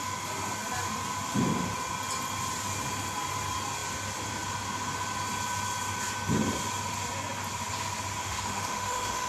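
Steady hum of running machinery with a constant high whine, broken by two short thumps about one and a half seconds in and again about six and a half seconds in.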